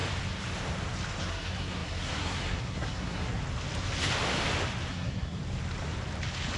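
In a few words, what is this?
waves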